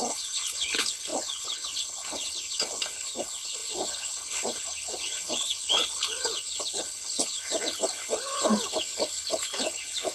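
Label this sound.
chicken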